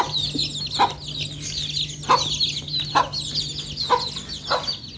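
A crowd of chicks peeping constantly in short, high, falling chirps as they feed, while a hen gives a lower cluck about once a second.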